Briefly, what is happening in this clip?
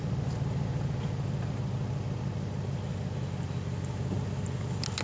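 Engine idling steadily just after being started, a low rumble with a fast, even beat.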